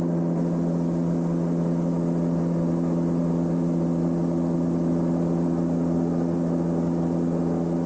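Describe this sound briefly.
Beech King Air 200's twin turboprop engines and propellers droning steadily in flight, heard inside the cabin as an even hum with a few fixed tones.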